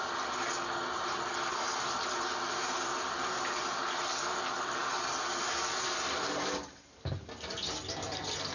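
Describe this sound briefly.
Kitchen tap running into a plastic basin of sauerkraut in a stainless steel sink while hands swish the shredded cabbage in the water.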